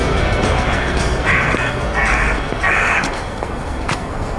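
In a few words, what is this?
crow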